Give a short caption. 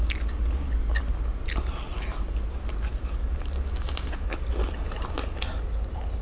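A person eating close to the microphone: chewing and crunching food, with many short sharp clicks of bites and mouth sounds.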